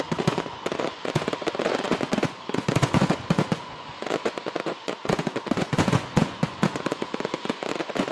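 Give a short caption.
Aerial firework shells bursting in a dense, continuous barrage.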